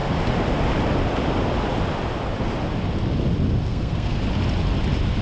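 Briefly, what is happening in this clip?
Strong wind buffeting the microphone during a heavy rain squall, with rain and surf mixed into a loud, steady rush of noise.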